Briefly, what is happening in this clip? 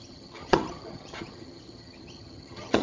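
Tennis racket strikes on the ball during serves and rallies.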